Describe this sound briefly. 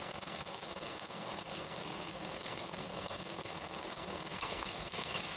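Sliced onion frying in hot oil with mustard seeds in a stainless steel pan: a loud, steady sizzle that starts suddenly as the onion goes in, with scattered sharp ticks from stirring.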